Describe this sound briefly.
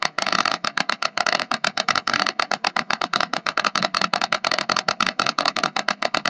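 Buzzer tone from the simulated speaker in a Proteus Arduino gas-leak-detector circuit, sounding the leak alarm through the computer.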